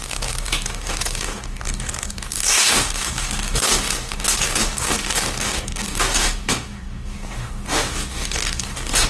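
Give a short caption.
Rustling, crinkling and knocking of a bag and clothing being handled close to the microphone.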